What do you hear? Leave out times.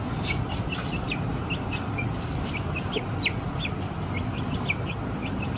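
A young chicken pecking at grain on a dirt floor, with many faint, short, high-pitched sounds scattered irregularly throughout.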